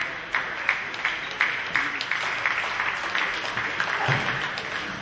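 Spectators applauding in a hall, starting with separate claps about three a second and filling into steady applause that dies away near the end, with a brief low thump about three and a half seconds in.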